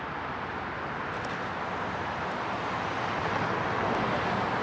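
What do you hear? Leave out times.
Street traffic noise that grows steadily louder.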